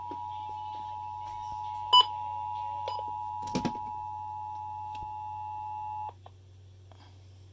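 Emergency Alert System two-tone attention signal playing from a weather radio's speaker: two steady tones sounding together, which cut off suddenly about six seconds in. It marks the start of a required monthly EAS test. A sharp click about one and a half seconds in and a couple of knocks near four seconds sound over it.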